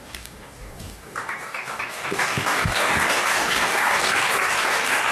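Audience applauding, starting about a second in, swelling, then tapering off near the end. A few low bumps sound in the middle.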